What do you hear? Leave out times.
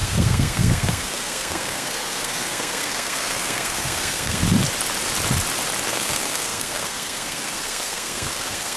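Steady rain falling on a tent tarp and gravel, an even hiss.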